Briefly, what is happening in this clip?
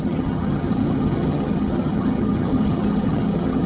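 Steady cabin noise of an Airbus A380 airliner in descent, heard inside the cabin: a constant hum from the engines and rushing airflow with a faint steady tone.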